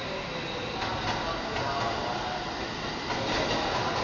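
Electric commuter train running past on station tracks: a steady rolling rumble with wheel clicks over the rail joints every so often.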